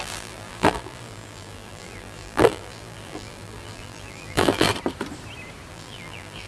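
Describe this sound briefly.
A few sharp, loud knocks and clacks.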